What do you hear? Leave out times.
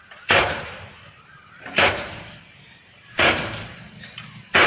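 Tailgate of a six-wheel dump truck banging against its raised tipper bed as the truck drives off.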